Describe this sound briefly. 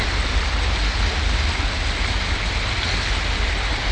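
Steady rush of floodwater surging out of a road drain and flowing across the street, with wind buffeting the microphone as a low rumble.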